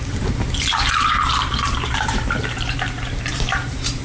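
Tea poured from a paper takeaway cup into a china teacup, the stream starting about a second in, loudest at first and then thinning out, with a sharp click near the end.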